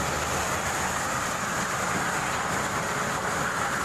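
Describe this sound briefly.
Engine-driven corn sheller that threshes unhusked cobs, running steadily: a low engine drone under a dense, even mechanical noise from the threshing drum.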